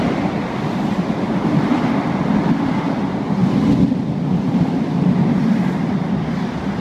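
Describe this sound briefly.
A passenger train running non-stop through a station at speed.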